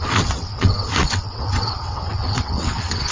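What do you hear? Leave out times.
Standard donkey grazing and stepping on grassy, hay-strewn ground: faint scattered crunches of tearing grass and soft hoof steps.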